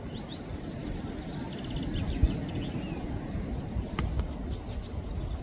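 Wind buffeting the microphone with a low, uneven rumble, while small birds chirp and twitter, most in the first couple of seconds. One low thump about two and a half seconds in.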